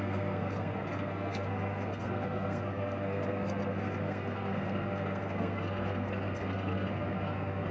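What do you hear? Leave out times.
Steady low hum and whir of a ceiling fan running, with a few sharp clicks of hard plastic tripod and phone-holder parts being snapped and turned by hand.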